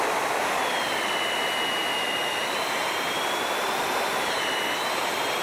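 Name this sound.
electric drill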